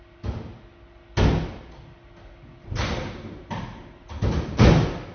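About six knocks and thuds from metal storage cabinets being searched: doors and stored items banging as they are handled. The loudest comes near the end.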